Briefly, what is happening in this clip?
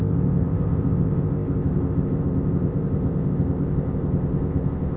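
Airbus A320 cabin noise during the climb: a steady low rumble of the jet engines and airflow, heard from inside the cabin.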